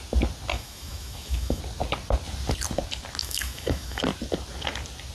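Chewing of frozen Choco Pie snack cakes: irregular wet mouth clicks and soft crunches, with a few sharper ones around the middle.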